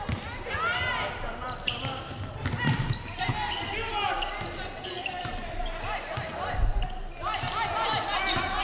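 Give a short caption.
On-court sound of a basketball game in a large gym: the ball bouncing on the hardwood, sneakers squeaking and players calling out.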